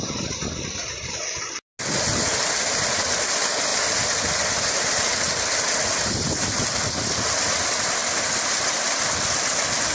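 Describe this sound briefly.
Water gushing hard out of a pipe outlet below a gate valve: a loud, steady rushing and splashing.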